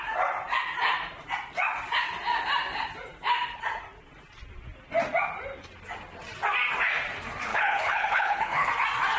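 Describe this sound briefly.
A pack of dogs barking and yelping together, many voices overlapping.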